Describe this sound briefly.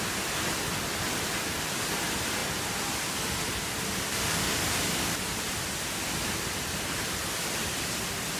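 Water released from a dam's outlet tunnel rushing and churning down a concrete tailrace channel, a steady rushing noise that swells a little now and then.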